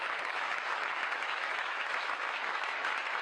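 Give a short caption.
Audience applauding, a loud, dense patter of many hands clapping.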